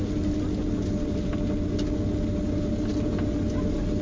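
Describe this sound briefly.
Jet airliner's engines running at taxi power, heard inside the passenger cabin: a steady rumble with a constant two-note hum.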